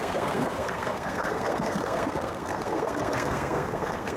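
Ocean water sloshing and splashing over a steady wash of wind and sea noise.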